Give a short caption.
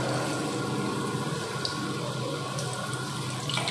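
Batter-coated bitter gourd slices sizzling in hot oil in a wok as they are dropped in for deep-frying.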